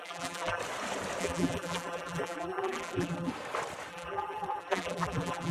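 Shallow mountain stream running and splashing over rocks, with scattered splashes of people wading and paddling in it. A couple of brief cries from a voice come in the second half.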